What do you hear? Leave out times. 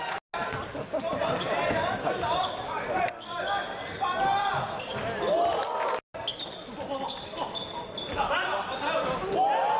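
Basketball game sounds: players and people courtside shouting and calling out over one another while a basketball bounces on the hardwood floor.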